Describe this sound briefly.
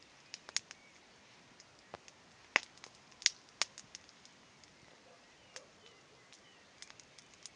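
A roe deer barking.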